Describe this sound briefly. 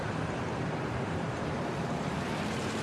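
Steady vehicle and road traffic noise with a low engine drone.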